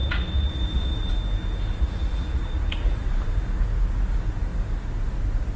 cologne, tunisstrasse, musikhaus tonger
am frühen abend im musikhaus, einzelne instrumentenklänge, trompetenetitüden
soundmap nrw:
social ambiences, topographic fieldrecordings, listen to the people